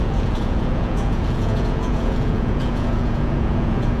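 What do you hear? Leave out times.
Loud, steady ship engine-room machinery noise with a constant hum, and a few light metallic clinks from a chain block's chain being handled.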